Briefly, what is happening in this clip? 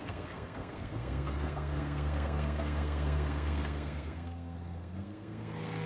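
Jet boat's Yamaha 65 outboard running under way.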